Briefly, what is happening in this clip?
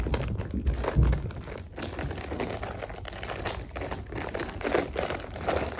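Packaging crinkling and rustling in irregular crackles as it is handled.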